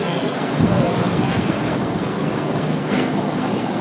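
Wind on the microphone over the wash of choppy sea water around a boat, a steady rushing noise with a brief low bump about a second in.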